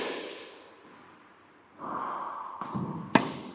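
A tennis ball struck with a racket on a topspin backhand: a sharp pop about three and a half seconds in, ringing out in a large echoing indoor hall. The echo of an earlier hit fades at the start, and a softer sound comes just before the strike.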